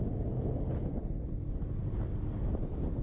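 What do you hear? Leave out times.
Motorcycle engine running at road speed, with wind rushing over the microphone.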